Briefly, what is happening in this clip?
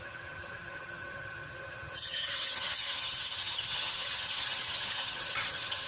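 Marinated chicken pieces dropped into hot sunflower oil in a pan.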